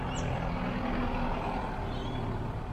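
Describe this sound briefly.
Toyota HiAce 4WD van's 1KZ-TE four-cylinder turbo diesel crawling along at low revs, well off boost: a hollow, gristly turbo diesel sound like a little tractor.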